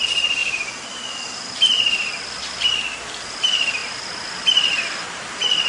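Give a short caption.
Insects calling outdoors.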